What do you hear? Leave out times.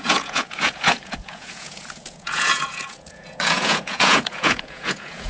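Steel shovel blade digging into soil and gravel.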